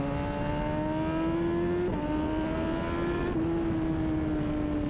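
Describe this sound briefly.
BMW S1000RR's inline-four engine under way, its pitch rising and falling with the throttle and dropping sharply a few times at gear changes, over steady wind rush.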